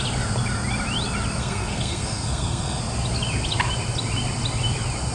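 Songbirds chirping and whistling here and there, short rising and falling notes, over a steady low background rumble.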